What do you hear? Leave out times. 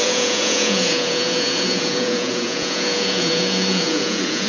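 Bissell CleanView OnePass upright vacuum switched on.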